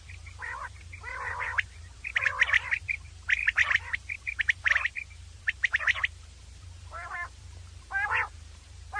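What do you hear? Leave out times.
Common quail calling over and over, short sharp calls coming in quick, irregular runs, over a steady low hum.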